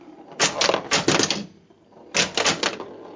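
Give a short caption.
1981 Bally Medusa pinball machine being played with its soundboard dead, so only the mechanical action is heard: solenoid-driven playfield parts clacking in quick clusters of sharp strikes.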